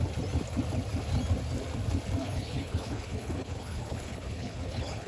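Crownline 275 CCR cabin cruiser's sterndrive engine running at low speed as the boat turns slowly, a low, uneven rumble.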